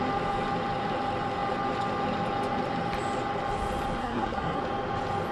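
Manual metal lathe running steadily, its spinning chuck and drive giving a constant hum with a steady high whine, while the tool takes a facing cut across the end of a one-inch shaft.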